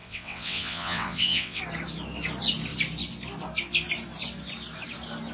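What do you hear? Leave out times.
Small birds chirping in a dense run of short, high chirps.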